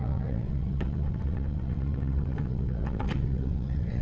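A steady low hum, with a few faint sharp clicks, about one a second in and another near the end.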